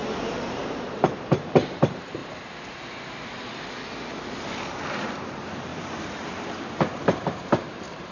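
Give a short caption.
Electric commuter train rolling slowly past.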